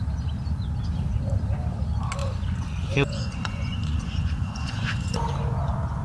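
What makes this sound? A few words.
golf putt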